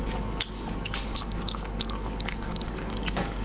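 Chewing with wet mouth clicks, picked up close by a lapel microphone, over a steady low hum.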